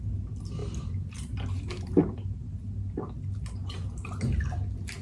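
A person gulping water from a plastic bottle: a string of short, irregular swallowing sounds over a steady low hum.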